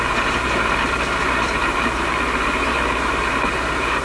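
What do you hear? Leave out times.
Steady shortwave static and hiss from an RCA A25 vacuum-tube radio's speaker while the tuning knob is turned down the band, with a low steady hum underneath.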